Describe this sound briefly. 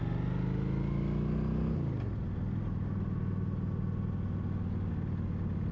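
Honda Shadow Spirit 750's V-twin engine under way.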